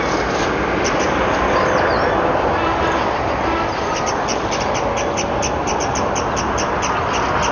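Outdoor ambience: a steady background hiss with a few sharp clicks near the start. From about halfway through come short, high chirps, evenly spaced at several a second.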